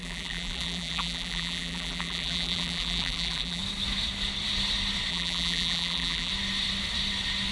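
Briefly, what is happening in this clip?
Boat engine running steadily as the boat cruises.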